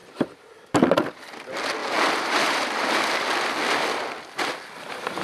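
A few sharp knocks, then a plastic tarp rustling and crinkling as it is handled and folded, thinning out about four and a half seconds in.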